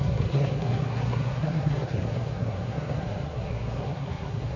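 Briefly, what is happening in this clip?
Engine of a passing motor vehicle.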